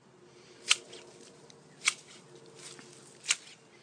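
Large garden scissors snipping through shrub stems: four sharp snips, roughly a second apart.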